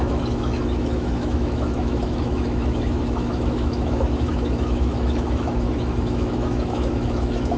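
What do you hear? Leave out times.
Aquarium water circulating: a continuous trickling and pouring of water under a steady low hum.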